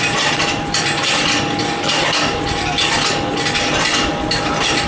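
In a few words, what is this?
flywheel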